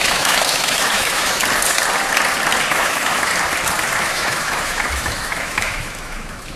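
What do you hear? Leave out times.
Audience applauding.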